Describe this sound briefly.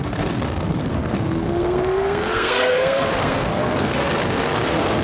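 Underground Racing twin-turbo Lamborghini Gallardo V10 accelerating hard, heard from a pacing car: the engine pitch climbs and falls back at each gear change.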